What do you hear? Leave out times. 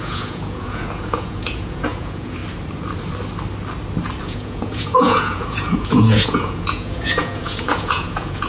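Close-miked eating sounds: a person chewing mouthfuls of mutton and rice, with irregular clicks and taps as a plastic-gloved hand scoops rice off a metal plate.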